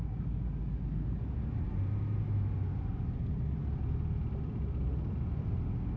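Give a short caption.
Motorcycle riding slowly in traffic: a steady, loud low engine rumble with road noise, and a few short rising and falling engine notes from nearby vehicles.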